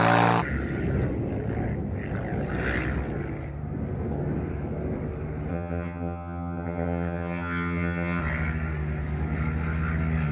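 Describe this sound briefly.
Polaris RZR Pro XP side-by-side racing close by, its engine revving up and down through repeated gear changes and throttle lifts.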